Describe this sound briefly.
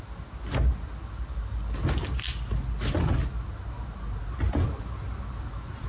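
A Jack Russell terrier and a larger dog play-fighting on a blanket-covered couch: several soft thumps and rustles of bedding as they jump and paw at each other.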